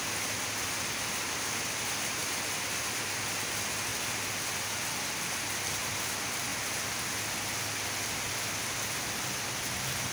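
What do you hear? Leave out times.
Heavy tropical rain falling steadily on dense vegetation, an even hiss that does not let up.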